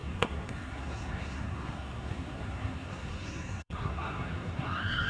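Outdoor ambience: a steady hiss with scattered high bird chirps, and one sharp click about half a second in.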